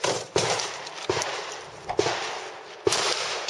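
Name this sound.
handgun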